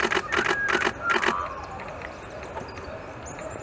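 Camera shutter firing a rapid burst of about six clicks in a second and a half.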